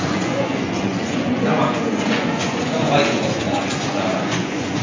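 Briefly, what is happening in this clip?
Indistinct murmur of many voices in a busy computer room, with scattered clicks and taps of keyboards and mice.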